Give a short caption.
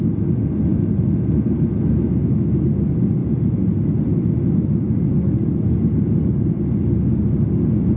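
Steady cabin noise of a Boeing 737-800 climbing after takeoff, heard from a window seat over the wing: its CFM56-7B engines and the air rushing past make a deep, even drone.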